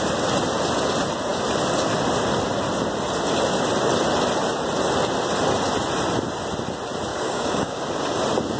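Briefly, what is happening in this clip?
Hurricane-force wind and driving rain.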